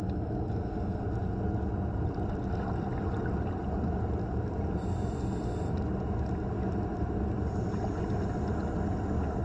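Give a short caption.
Steady low underwater rumble picked up by a camera beneath the surface.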